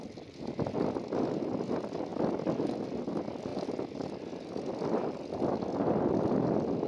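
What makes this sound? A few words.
wind noise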